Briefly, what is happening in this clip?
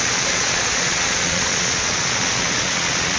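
Waterfall pouring over rock into a pool below, a loud, steady rushing of falling water that holds an even level throughout.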